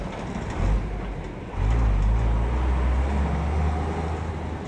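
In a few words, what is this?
fire engine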